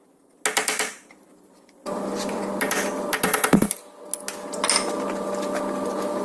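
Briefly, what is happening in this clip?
Impact wrench hammering in several short bursts as it undoes the rusty ball-joint pinch bolt nut on a front suspension arm.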